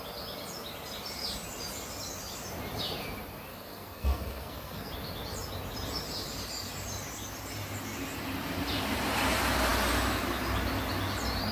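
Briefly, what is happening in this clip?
Outdoor background with small birds chirping in short calls throughout.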